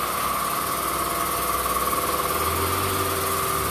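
Daihatsu Sirion's engine idling steadily, with a steady high-pitched hum over it.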